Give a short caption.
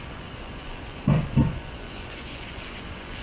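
Plastic cling wrap crinkling and rustling around a lump of chocolate tart dough.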